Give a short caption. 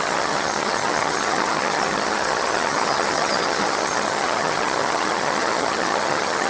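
Shallow river water rushing steadily over rocks in a riffle.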